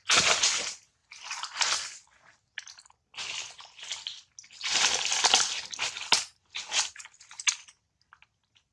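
Crunching and rustling in irregular bursts, some lasting a second or two, from macaques handling dry leaves and dirt on the ground, thinning to a few scattered crackles near the end.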